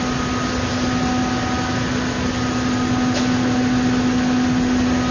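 Semi-automatic high-pressure bottle washer running during an operating test: a steady hum with a few fainter tones over a light hiss, and one faint tick about three seconds in.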